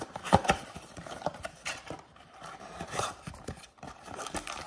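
Cardboard blaster box of trading cards being opened by hand: scattered clicks, taps and scrapes of cardboard as the top flap is pulled up and the box is handled, the sharpest click about half a second in.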